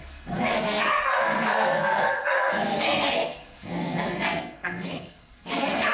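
Two six-month-old pit bull puppies growling and barking while they tug at a toy between them, in stretches of a second or two broken by short pauses.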